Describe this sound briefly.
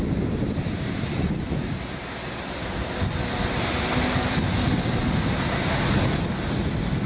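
Wind buffeting the microphone over the steady running of heavy diesel machinery: a Cat tracked hydraulic excavator working.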